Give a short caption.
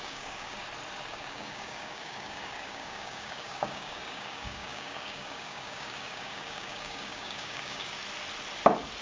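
Chicken, broccoli and cauliflower frying in a pan with a steady sizzle, with a few sharp clinks of serving tongs against the pan.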